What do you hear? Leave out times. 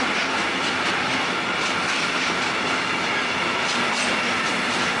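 Rolling-highway (Rola) freight train, its low wagons loaded with lorry trailers, rolling past: a steady rolling noise of steel wheels on rail, with sharp wheel clicks that often come in pairs.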